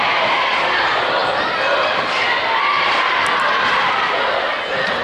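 Murmur of spectators echoing in a school gymnasium, with a basketball being dribbled on the hardwood court. A few brief, sharp high sounds come about halfway through and again near the end.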